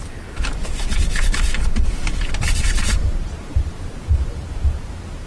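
Hands rubbing and pressing layered, freshly glued paper flat against a tabletop, a run of dry scraping, rustling strokes that stops about three seconds in.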